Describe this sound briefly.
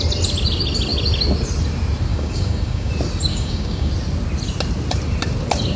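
Outdoor ambience with birds chirping over a steady low rumble.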